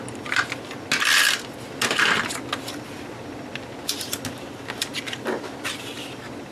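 Light clicks and taps with a short rustle about one and a half seconds in, from hands handling a sheet of epoxy stickers on a cutting mat.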